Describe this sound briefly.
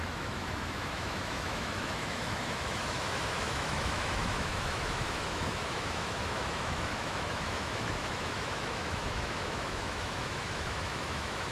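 Mountain stream rushing over rocks.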